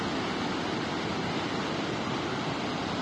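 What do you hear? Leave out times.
Swollen mountain river running fast in white water: a steady rushing roar.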